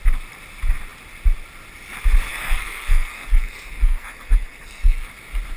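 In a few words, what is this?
footsteps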